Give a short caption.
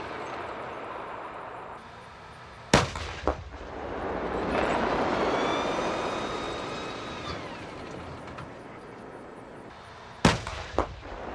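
M1A1 Abrams tank gunnery.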